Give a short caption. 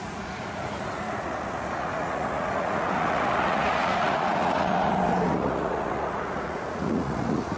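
A car passing by on the street.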